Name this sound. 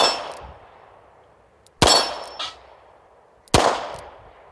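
revolver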